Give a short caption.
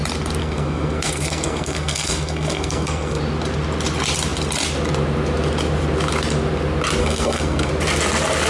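Foil wrapper of a trading-card pack crinkling and tearing as it is opened, in scattered sharp crackles.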